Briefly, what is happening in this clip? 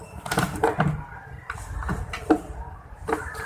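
Chickens clucking in short, irregular notes, mixed with scattered light taps and clicks.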